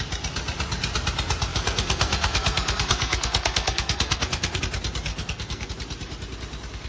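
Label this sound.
vehicle engine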